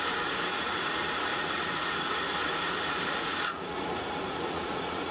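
The live tool spindles of a KSI SQC-38 CNC Swiss lathe running empty at about 1,000 RPM, with no collets, tools or nuts fitted: a steady mechanical whir with a rattling edge and several steady whining tones. About two-thirds of the way through, the higher part of the sound cuts off suddenly and the whir carries on slightly quieter.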